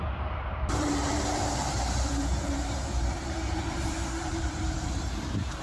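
Steady hiss of rain over a low rumble; the sound abruptly becomes brighter about a second in.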